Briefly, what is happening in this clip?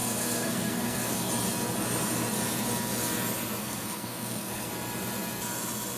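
Ultrasonic cleaner running: a steady hiss from its bath of warm water and Simple Green, with a faint steady tone, as it cleans a clogged mower carburetor.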